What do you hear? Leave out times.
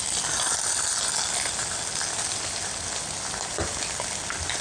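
A hotpot simmering with a steady sizzle over a charcoal fire, with scattered sharp clinks of metal tongs and a ladle against the pot and a steel bowl as the food is served out.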